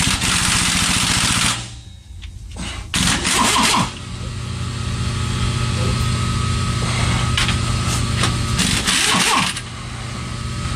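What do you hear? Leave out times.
Impact wrench hammering on the bolts of a driveline parking brake assembly in three bursts.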